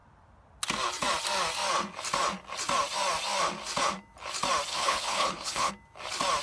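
Honda K24A engine turned over by its starter motor in several cranking bursts with brief pauses, starting suddenly about half a second in, during a dry compression test on cylinder two, which builds only about 60 psi, a low reading.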